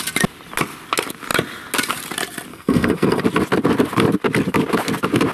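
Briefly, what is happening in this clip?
Split firewood knocking and clattering as the pieces are handled and loaded, with many sharp knocks in quick succession.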